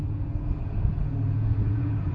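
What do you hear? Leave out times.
1977 Chevrolet Malibu wagon's V8 running as the car drives up, a low steady engine note growing louder.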